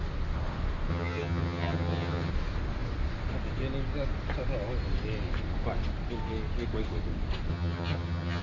野柳地質公園, Wanli District - Next to the dike
Next to the dike, Sound of the waves, Consumers slope block
Sony PCM D50+ Soundman OKM II
Wanli District, New Taipei City, Taiwan, 25 June